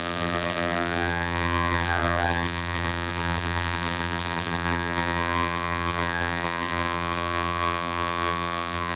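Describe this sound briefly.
Electric paper shredder running, its motor whine falling and rising in pitch again and again as sheets are fed in, over the crackle of paper being cut.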